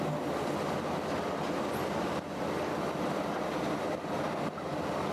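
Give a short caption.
Liebherr R944C crawler excavator working demolition rubble: its diesel engine runs under load while the bucket scrapes and knocks through broken masonry, with repeated clattering impacts.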